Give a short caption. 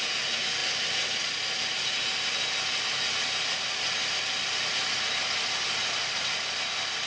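Colchester metal lathe running steadily with its gear whine while a ball-turning attachment cuts a spinning copper bar into a ball.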